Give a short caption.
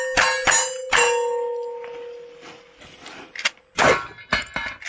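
Revolver shots on steel targets.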